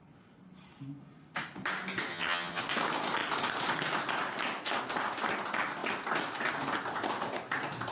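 A small audience applauding, starting about a second in and dying away near the end.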